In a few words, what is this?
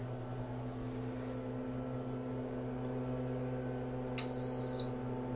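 pressure cooker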